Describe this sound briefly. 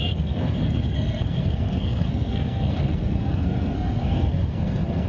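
A large crowd of motorcycle engines idling together in a steady low rumble.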